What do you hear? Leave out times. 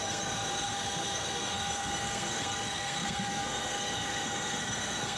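CH-47 Chinook helicopter's twin turboshaft engines and tandem rotors, heard from inside the cargo cabin with the rear ramp open. A steady, loud whine with several high tones sits over a dense rushing noise, unchanging throughout.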